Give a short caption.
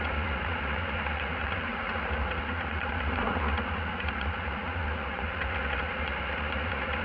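Van driving at road speed, heard from inside the cab: a steady engine and road drone with a hum, and small rattles and clicks scattered throughout.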